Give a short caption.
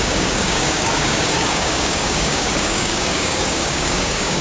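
A steady, loud rush of falling water.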